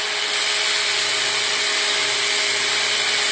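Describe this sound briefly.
Belt grinder running with a steel push-dagger blade, cut from a planer blade, held against the abrasive belt to grind its bevels: a steady, even hiss over a few constant tones.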